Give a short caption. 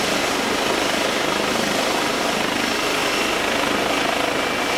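Eurocopter EC135 medical helicopter running on the ground with its rotor turning, a steady rotor and turbine noise.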